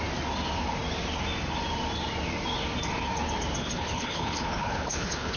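Common marmosets giving runs of short, very high-pitched chirping calls, several a second, starting about halfway through and again near the end.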